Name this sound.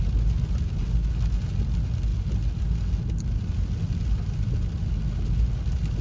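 car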